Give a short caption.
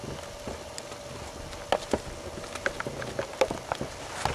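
A pinto pony's hooves going at a canter on soft arena footing: low muffled thuds.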